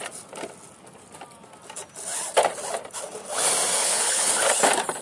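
Axial Honcho RC rock crawler's electric motor and gears whirring as it climbs, with its tyres clicking and scraping over rock; the sound grows louder from about one and a half seconds in.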